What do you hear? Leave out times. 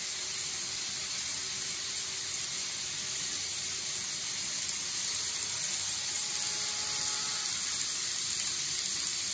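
N-gauge model trains running on plastic track: a steady rolling hiss of small wheels on the rails, with faint motor whine now and then.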